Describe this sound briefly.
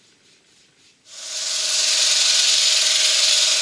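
Sandpaper held against an ash bowl spinning on a wood lathe, sanding between coats of sealer.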